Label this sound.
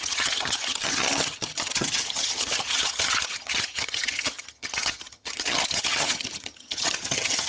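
foil wrapper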